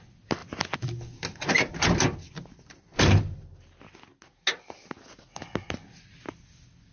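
A run of irregular knocks and thuds, the loudest a single heavy thump about three seconds in, followed by a few sharp clicks; no engine running.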